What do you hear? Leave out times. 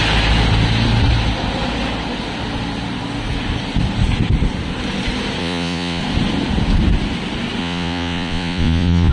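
Outdoor noise.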